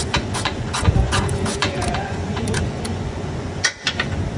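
Sharp metallic clicks and taps from hand tools working a clamp loose: about four a second for the first two seconds, then two louder clicks near the end.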